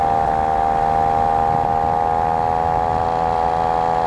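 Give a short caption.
Engine of a Dragonfly SSDR microlight trike running at a steady cruise throttle in flight, a continuous drone at an almost unchanging pitch, with some wind rumble.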